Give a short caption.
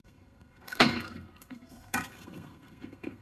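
Water splashing and sloshing in a stainless steel bowl as blanched cow leg pieces are rinsed by hand. The splashes come irregularly with pauses between.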